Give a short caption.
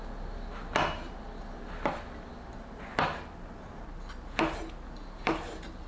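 Santoku knife slicing shiitake mushrooms on a wooden cutting board.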